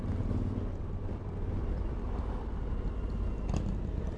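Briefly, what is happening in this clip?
Motorcycle engine running at easy road speed, its pitch rising and falling a little with the throttle, under a steady rush of wind on the on-board microphone.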